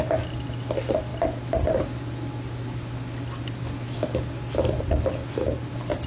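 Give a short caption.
German Shepherd gnawing on a bone, teeth scraping and crunching in irregular short clicks, several in quick clusters.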